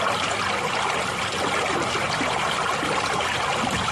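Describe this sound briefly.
Shallow creek trickling and babbling steadily over a low step of stones and ice.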